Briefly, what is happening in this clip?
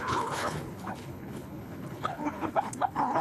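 A small flock of chickens, hens and roosters, clucking on and off throughout, with a few louder calls standing out.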